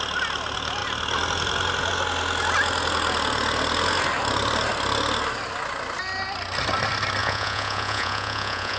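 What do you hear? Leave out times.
Kubota M6040 SU tractor's diesel engine working as its front dozer blade pushes soil.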